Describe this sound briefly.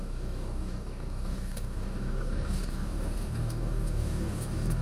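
Off-road 4x4's engine running at low speed as it crawls over a rocky track, the note rising and falling with the throttle, with occasional knocks and clatters.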